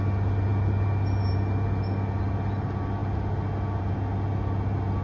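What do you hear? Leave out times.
Wirtgen W220 cold planer's diesel engine running steadily with a deep drone while the tracked machine turns and drives off.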